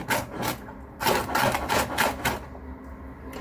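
Kitchen knife chopping an onion on a cutting board: a quick, uneven run of knocks that stops about two and a half seconds in.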